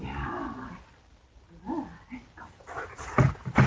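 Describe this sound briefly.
A dog moving about and panting.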